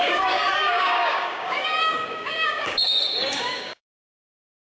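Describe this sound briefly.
Basketball game sound from courtside: a ball bouncing on the hardwood, knocks and voices of players and a thin crowd in the arena.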